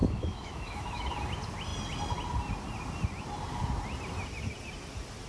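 Outdoor nature ambience: birds chirping and trilling in short repeated phrases over gusty low rumble, with a steady hum around one pitch that stops near the end.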